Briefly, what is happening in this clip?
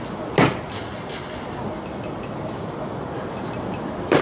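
Irregular sharp knocks and cracks of wood, often in quick clusters of two or three, as a wooden pallet is broken apart by hand. Crickets chirp steadily behind them.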